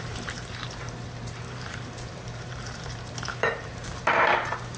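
Wooden spoon stirring a dry flour mixture in a glass bowl as water is worked in, a faint scratchy stirring. About three and a half seconds in, a sharp knock as the glass measuring cup is set down on the stone counter. Just after four seconds comes a louder, rasping scrape of the spoon through the mix against the bowl.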